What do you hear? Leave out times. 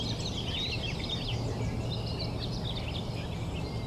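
Birdsong ambience: many small birds chirping and twittering over a steady low background rumble.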